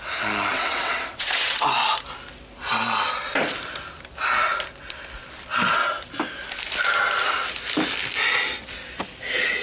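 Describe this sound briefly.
A man breathing heavily, catching his breath in a string of gasps and breathy exhalations, some with a short falling voiced sigh.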